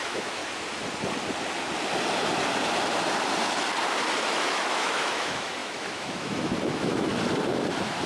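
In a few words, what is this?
ocean waves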